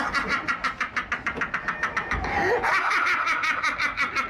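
A man laughing hard and without a break: a fast, high-pitched cackle of many short laughs a second.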